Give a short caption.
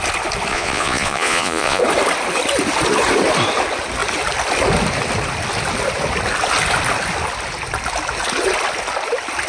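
Wind blowing across the microphone with small waves lapping against rocks, rising and falling in uneven gusts.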